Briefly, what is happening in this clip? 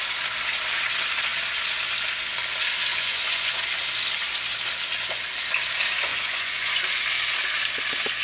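Chicken pieces frying skin side down in olive oil in a skillet: a steady sizzle as they are browned.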